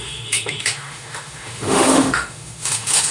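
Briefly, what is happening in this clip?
Aluminium pressure cooker's lid being fitted and its handle worked: light metal clicks and scrapes.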